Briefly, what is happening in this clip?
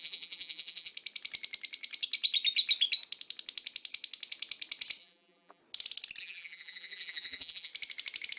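A lovebird giving its long 'ngekek' chatter: a very fast, unbroken, high-pitched trill.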